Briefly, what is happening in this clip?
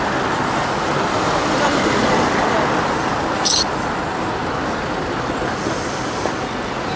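City street ambience.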